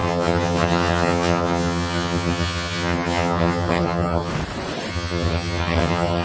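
Gale-force wind buffeting the microphone in a loud, continuous rumbling rush, dipping a little around the middle and building again. A blazing fire is burning close by, fanned by the wind.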